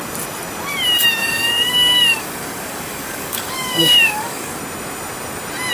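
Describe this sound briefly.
A kitten meowing: one long, high call.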